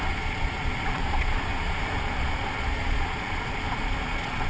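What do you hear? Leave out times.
Snowmobile engine running under way along a packed snow trail, heard close up with wind on the microphone.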